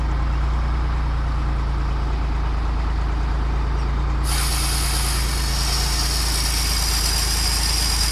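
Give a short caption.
Tractor engine running steadily, powering a homemade tractor-mounted log-cutting rig built around a chainsaw bar. At intervals the saw chain runs through the wood, adding a high whine over the engine.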